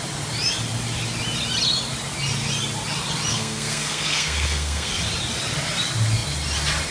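Birds chirping faintly, with a few soft low thumps, the strongest about four and a half seconds in and again about a second and a half later.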